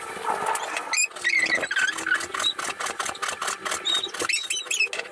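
Kitchen knife slicing pork belly on a cutting board: a quick, irregular run of taps and clicks from about a second in, with high, wavering squeaky chirps throughout.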